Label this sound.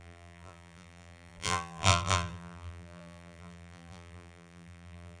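pot lid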